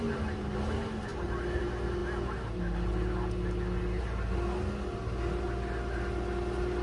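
Bulldozer's diesel engine running steadily, with a whine laid over it that holds one pitch for a second or two and then steps to another, several times.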